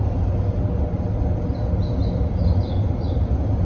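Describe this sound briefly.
JR 189-series electric train standing at a platform, its onboard equipment giving a steady low hum.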